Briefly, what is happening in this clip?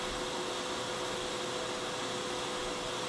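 Hot air rework station blowing on its highest air and temperature setting while desoldering a chip: a steady airy hiss with a faint constant hum.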